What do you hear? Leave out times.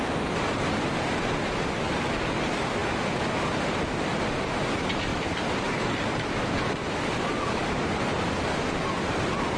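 Tsunami floodwater surging inland and churning through buildings: a loud, steady, unbroken rushing of water.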